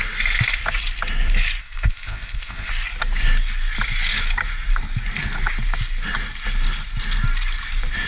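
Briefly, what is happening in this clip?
Dry grass and leaf litter rustling and crackling as a player crawls through it with an airsoft rifle, with irregular sharp clicks and a constant low rumble of handling noise and rubbing on the body-worn camera's microphone.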